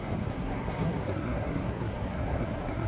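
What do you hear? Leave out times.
Motorcycle engine pulling at road speed under heavy wind rush on the camera.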